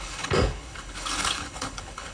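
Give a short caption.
Paper and card pieces of a pop-up book being handled: faint, scattered rustles, scrapes and small taps as flaps and pull-tabs are worked.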